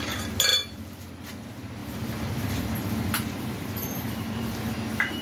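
A few sharp metallic clinks as small motorcycle engine parts are handled on a metal fixture, over a steady low hum.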